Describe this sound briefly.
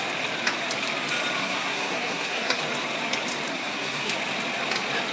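Steady din of fire engines running at a structure fire.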